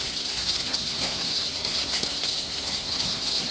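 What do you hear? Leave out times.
Popcorn-sized hail and rain coming down hard: a dense, steady hiss with many small ticks of pellets striking the ground and hard surfaces.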